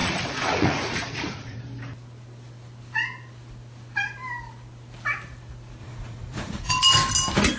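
Water rushing in a bathtub for the first two seconds, then a cat meows three times, about a second apart, over a low steady hum. A loud, brief burst of sound follows near the end.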